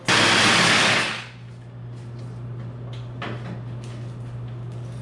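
A cordless power tool cutting through steel shock mounts on a go-kart frame: a loud, harsh burst of cutting noise that starts suddenly about a third of half a second in and dies away after about a second. A steady low hum and faint clanks follow.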